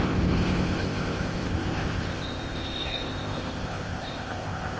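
Motorcycle engine running steadily while the bike is ridden, heard from the rider's seat.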